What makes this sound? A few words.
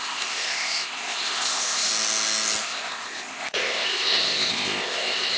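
hammer, angle grinder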